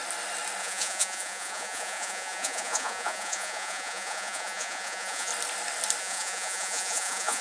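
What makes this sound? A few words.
frying food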